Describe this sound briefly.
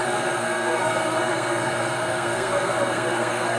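Steady room hum with a few held tones under a faint even hiss, with no distinct event.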